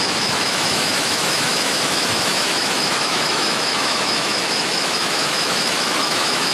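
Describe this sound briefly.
Night insects, crickets among them, chirping steadily: a fast, even high chirp over a soft hiss of other insects.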